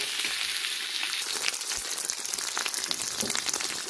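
Cubes of sheep's tail fat (kurdyuk) sizzling and crackling in a very hot cast-iron kazan, with no oil added, as they render out their fat.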